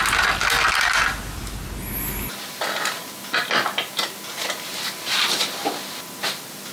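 Soft rustling as a toy DeLorean model car is handled, then scattered small sharp clicks and taps as it is set down and nudged on a smooth surface. The loudest clicks come in a quick cluster a little under three and a half seconds in.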